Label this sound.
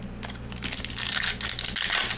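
card pack wrapper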